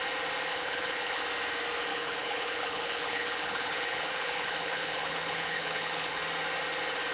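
8mm film projector running: a steady mechanical whir with a constant hum.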